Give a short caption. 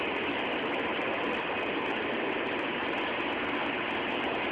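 A loud, steady din of carnival rides running, mixed with crowd noise.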